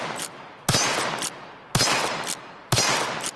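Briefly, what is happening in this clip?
Muzzle-braked Rossi R92 lever-action rifle firing .357 Magnum rounds.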